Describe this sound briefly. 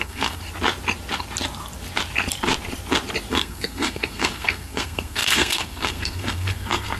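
Close-miked chewing and crunching of Chinese takeout food.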